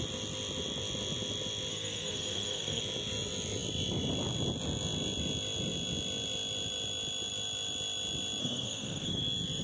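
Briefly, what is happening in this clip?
Airbank Puffer Pro electric pump running and inflating a kite, a steady high whine over a rushing noise.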